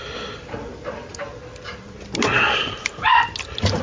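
Lime juice squirted from a plastic lime-shaped squeeze bottle onto ice in a glass: quiet at first, then two short squirts about a second apart in the second half, the second with a brief rising squeak.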